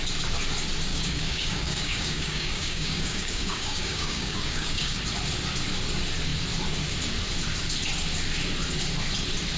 stolzembourg, old copper mine, water dripping
The sound of dripping water inside a side drift of the mine. - La mine de cuivre - De Kuipermijn
Stolzemburg, alte Kupfermine, Wassertropfen
Das Geräusch von tropfendem Wasser in einem Seitenteil der Mine.
Stolzembourg, ancienne mine de cuivre, eau qui goutte
Un bruit d’eau qui goutte dans une galerie latérale de la mine.
Project - Klangraum Our - topographic field recordings, sound objects and social ambiences